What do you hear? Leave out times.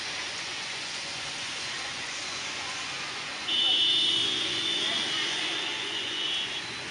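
Heavy monsoon rain and wind making a steady loud hiss.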